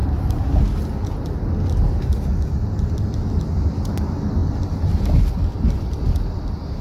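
Steady low road rumble inside the cabin of a moving car at highway speed.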